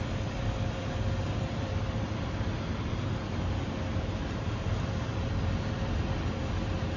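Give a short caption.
A semi-truck APU's small diesel engine running steadily at a constant speed, heard close up in its open compartment: a steady low drone with a faint steady whine above it. It is on a test run after a repair attempt.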